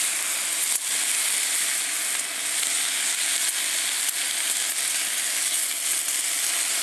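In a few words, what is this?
frying pan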